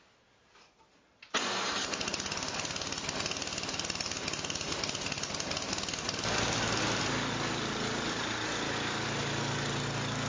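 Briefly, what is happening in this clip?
Scattered small clicks and knocks as a walk-behind snowblower is readied.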